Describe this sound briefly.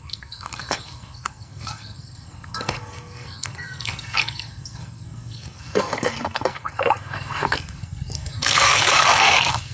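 Water sloshing and dripping in a stainless steel bowl as gutted fish are washed by hand, with scattered small splashes and drips.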